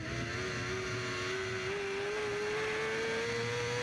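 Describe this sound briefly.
Winged dirt-track sprint car's V8 engine heard on board at racing speed, under wind noise.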